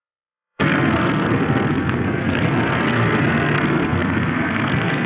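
Steady loud rushing roar, typical of an indoor shooting range's ventilation, starting abruptly about a second in, with no gunshots.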